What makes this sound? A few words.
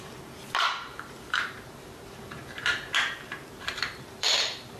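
toy bricks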